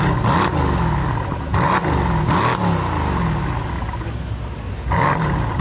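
A Brabus-tuned Mercedes engine being revved in short, sharp blips. The revs come in quick pairs, three pairs in all, each rising and falling straight back.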